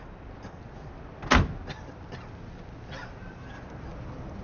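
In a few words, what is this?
car door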